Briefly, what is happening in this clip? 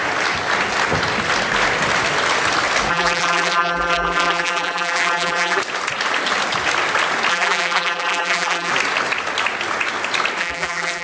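Audience applauding.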